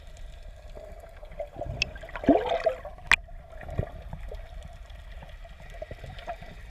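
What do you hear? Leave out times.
Underwater sound picked up through a submerged camera housing.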